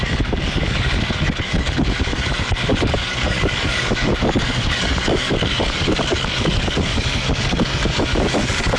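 Motorcycle engine running steadily while the bike is held in a wheelie, under a loud, dense rushing noise.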